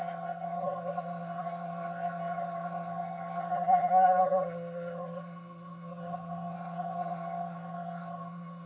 Hynningen - Hynningen - by Werner Nekes, Soundtrack Anthony Moore 1973
Fragment aus dem Soundtrack von Hynningen, 1973, einem Film von Werner Nekes, Musik von Anthony Moore.
Hynningen ist Teil von Diwan, fünf eigenständigen Filmen über Landschaft, einsame Häuser und ihre Bewohner.
Aus einer E-mail von W.Nekes:
"Also Hynningen ist der Name des
Hauses (alte Schreibweise Honungstakan = Honigdach übersetzt). Viele
allein liegende Häuser und Gehöfte tragen einen eigenen Namen, in der
Nähe sind mehrere Häuser zusammengefaßt unter dem Namen Tegen. Tegen
wird unter Sillerud erkannt und insgesamt gehört es postalisch zur
Gemeinde 67200 Årjäng, nah der Norwegischen Grenze auf der Höhe Karlstad-Oslo. beste Grüße Werner"
Gemeinde 67200 Årjäng, Schweden